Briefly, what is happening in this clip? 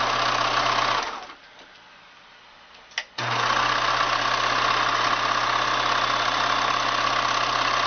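Bernina 1011 sewing machine running steadily while it stitches fabric, in two runs.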